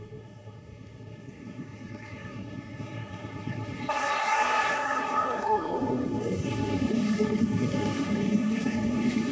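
Diesel-hauled passenger train approaching, its rumble growing louder, then the locomotive sounds one long horn blast of several notes at once, about four seconds in, as it draws level. The coaches then roll past with a loud, steady rumble of wheels on rail.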